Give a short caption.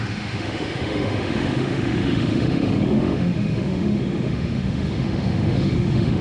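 Road traffic noise heard while riding along with it: motorcycle and car engines with road and wind noise.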